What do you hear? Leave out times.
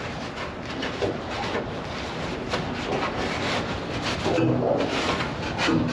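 Shop towel soaked in acetone being rubbed over a car body panel in repeated scrubbing wipes, cleaning and degreasing the metal before paint.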